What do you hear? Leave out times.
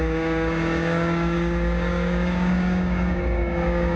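Chevrolet Cavalier street stock race car's engine at racing speed, heard from inside the cockpit as a steady loud drone.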